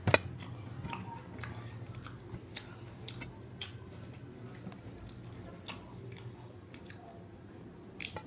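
Close-up eating sounds: chewing and wet mouth noises as jeera rice is eaten by hand, with fingers squishing through the rice on a steel plate. Scattered sharp clicks run through it, the loudest just under half a second in and another near the end.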